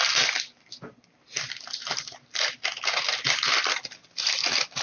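A hockey card pack wrapper being torn open and crinkled by hand, in several rough bursts of tearing and rustling.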